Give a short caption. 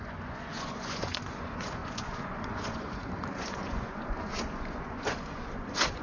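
Footsteps of a person walking on a dirt trail strewn with dry leaves: irregular short scuffs and crunches over a low steady rumble.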